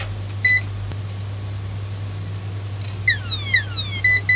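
In-circuit ESR capacitor tester beeping as its probes are put on mainboard capacitors: one short beep about a second in, the single beep it gives for a capacitor that passes; then two quick falling chirps, and near the end a run of repeated beeps, the tester's warning for a failing capacitor, here one reading 10 ohm DCR and judged bad. A steady low hum runs underneath.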